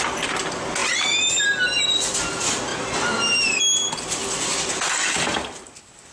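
A door being unlatched and pushed open, its hinges squeaking in a run of high squeals that slide up and down, with clicks from the latch; a louder knock or bang comes about five seconds in.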